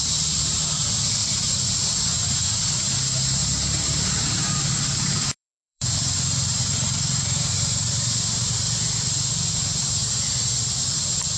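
Steady, high-pitched drone of forest insects, with a low rumble under it. The sound drops out for a moment about five and a half seconds in.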